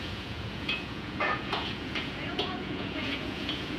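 Stir-frying in a wok on a commercial gas wok burner: the burner runs with a steady noise while a metal ladle clanks and scrapes against the wok, several sharp knocks through the stretch.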